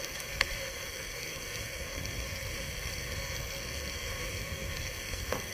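Steady faint hiss with two sharp knocks of a tennis ball in play, one about half a second in and a duller one near the end.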